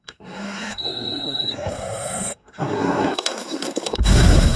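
A quick series of short workshop sounds with abrupt cuts between them: a machine running with a steady high whine, then rubbing and scraping with a few clicks, ending in a loud rush of noise.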